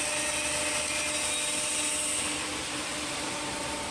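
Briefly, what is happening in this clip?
Jones & Shipman 1078 cylindrical grinder running: a steady mechanical hum with a constant whining tone and a broad hiss.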